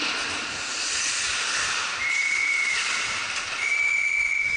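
Referee's whistle blown twice in an ice hockey game: a short blast, then a longer one about a second later, each a single steady high tone, over a steady background hiss.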